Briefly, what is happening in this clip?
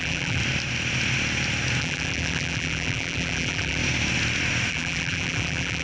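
Yamaha Raptor 700 quad's single-cylinder four-stroke engine running at a steady cruise.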